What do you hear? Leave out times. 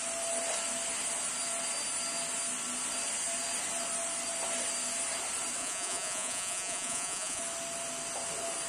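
Corded stick vacuum cleaner running steadily, a constant motor whine over the rush of air, as its floor head is pushed back and forth over an artificial grass mat.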